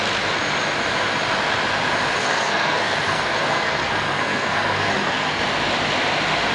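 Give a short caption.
Twin turboprop engines of a De Havilland Canada Dash 8-200 running steadily at taxi power.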